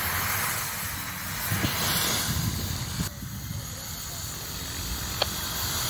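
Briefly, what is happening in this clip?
Toyota Land Cruiser 100's 4.2-litre straight-six diesel engine labouring as the 4x4 pushes slowly through deep snow.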